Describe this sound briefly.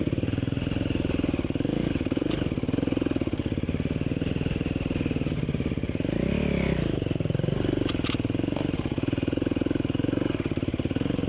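Dirt bike engine running under way, revving up and falling back again and again with the throttle.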